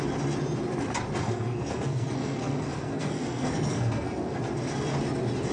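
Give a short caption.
Small festival train running along its track, heard from inside a carriage.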